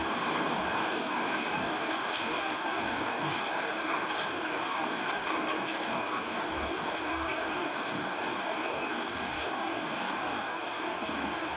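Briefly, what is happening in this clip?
Steady rain falling, a continuous even hiss with faint scattered ticks.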